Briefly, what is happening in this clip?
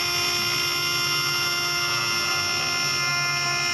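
BJD 4040 CNC router spindle running with a steady high whine while its engraving bit cuts letters into a metal plate, with a cutting hiss.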